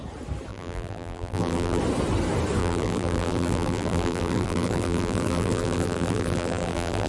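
Sea surf breaking and washing in the shallows, a steady rush of noise that gets suddenly louder about one and a half seconds in.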